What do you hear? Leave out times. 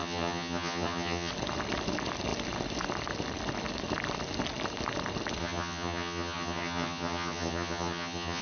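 A pot of spicy soy-and-chili gizzard shad braise boiling hard: steady bubbling with many scattered small pops.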